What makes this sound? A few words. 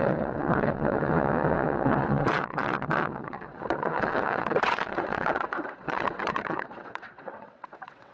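car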